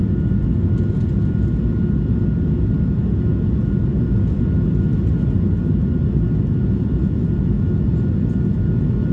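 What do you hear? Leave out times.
Steady cabin noise of an Airbus A220-300 climbing after takeoff, heard from a rear window seat: its Pratt & Whitney PW1500G geared turbofans make a dense low rumble with a thin steady whine above it.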